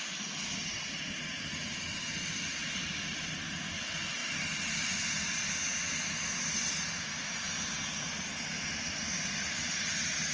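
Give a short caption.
CFM56 turbofan engines of a SilkAir Boeing 737-800 running steadily as the airliner rolls along the runway: a continuous jet rumble with a high whine on top.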